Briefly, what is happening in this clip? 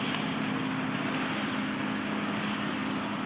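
A motor engine running steadily under a constant hiss.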